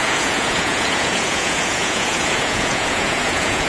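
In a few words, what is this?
rain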